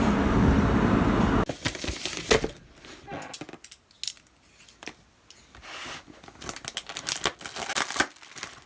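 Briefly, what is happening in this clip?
Parcel being unwrapped by hand: plastic air-cushion packaging and a padded envelope crinkling and rustling in irregular handfuls, with short tearing sounds.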